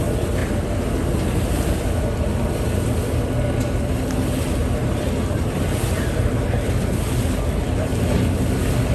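Steady low rumble of a 49.5 m Palmer Johnson superyacht's engines running at the stern while it docks, with churned water sloshing against the hull. Wind buffets the microphone.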